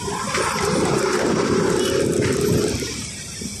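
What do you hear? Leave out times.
Street traffic heard while riding, wind buffeting the microphone.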